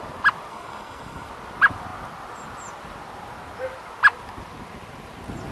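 Eurasian blackbird giving three short, sharp single calls, unevenly spaced, over a steady background hiss.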